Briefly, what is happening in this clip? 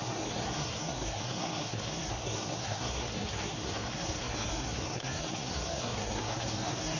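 Tractor-drawn air seed drill working through a field, heard from on the drill: a steady mechanical rumble with the tractor's engine running behind it.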